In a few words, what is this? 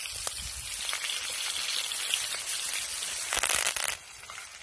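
frying steak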